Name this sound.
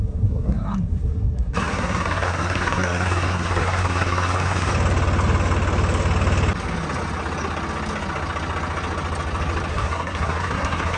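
tractor engine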